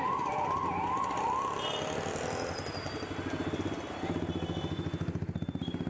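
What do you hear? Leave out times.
Busy street traffic.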